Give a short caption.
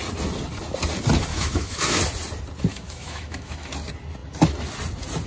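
Plastic rubbish bags crinkling and cardboard boxes scraping as the contents of a dumpster are rummaged through by hand.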